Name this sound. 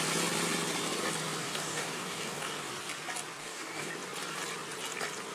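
floodwater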